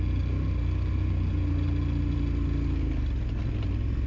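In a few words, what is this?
motorcycle engine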